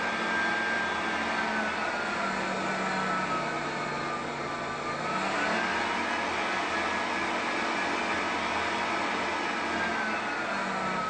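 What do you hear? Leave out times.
Electric fan blowing air up a PVC tube, a steady rush of air with a motor whine.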